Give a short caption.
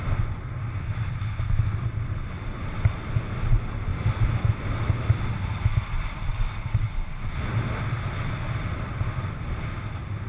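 Wind buffeting the camera microphone, with skis hissing and scraping over packed snow during a downhill run.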